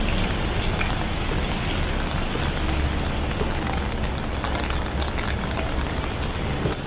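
Rain pattering steadily, with scattered drops tapping close by and a low rumble underneath.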